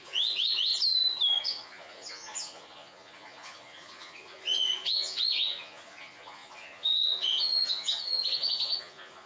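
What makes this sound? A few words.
flycatcher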